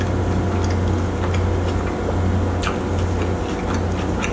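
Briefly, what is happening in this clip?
Close-miked chewing of a chewy chapati wrap: irregular soft wet mouth clicks and smacks, over a steady low hum.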